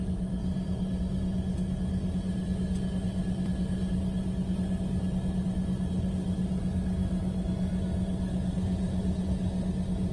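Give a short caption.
Jet engines of an Embraer ERJ145, Rolls-Royce AE3007 turbofans, heard from inside the cabin while taxiing onto the runway. They give a steady, loud, low drone with a constant hum.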